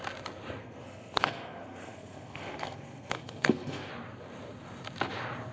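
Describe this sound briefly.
Hands scooping dry, grainy powder and letting it pour through the fingers into a heap: a soft hissing rush each time it streams down, with several sharp little crunches and clicks as grains and small lumps are pressed and broken.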